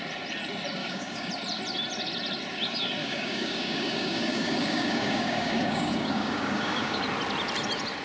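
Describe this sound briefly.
Steam-hauled train running into a station.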